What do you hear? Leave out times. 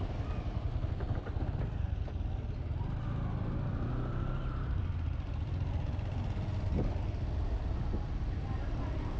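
Steady low rumble of a moving vehicle, engine and road noise together with wind buffeting the microphone.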